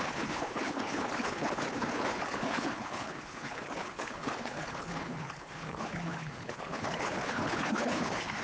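Nile crocodiles thrashing in shallow river water as they tear at a carcass: churning water and repeated splashes, with one louder splash about eight seconds in.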